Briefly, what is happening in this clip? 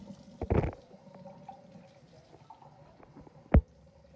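Water running from a kitchen faucet into a sink.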